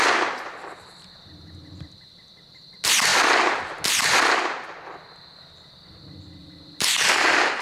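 Four shots from a .22 rifle, each ringing out with a short echo: one right at the start, two about a second apart a little past two and a half seconds in, and one about six and a half seconds in.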